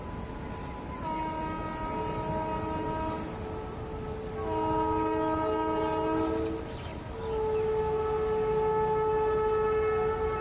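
Indian Railways locomotive's multi-tone air horn sounding as the train approaches: two blasts of about two seconds each, then a long blast held from about six and a half seconds in, over the steady rumble of the train.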